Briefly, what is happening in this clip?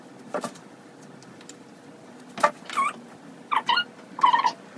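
Bichon Frise dog whining while being groomed.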